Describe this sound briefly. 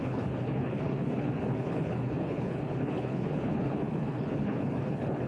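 Running noise heard inside the passenger cabin of a JR 381 series limited express electric train at speed: a steady rumble of wheels on the track.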